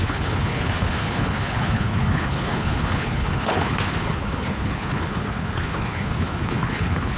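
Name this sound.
tennis ball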